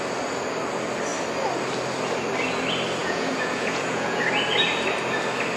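Outdoor ambience of a steady insect drone, with a bird's short rising call heard twice, about two and a half and four and a half seconds in.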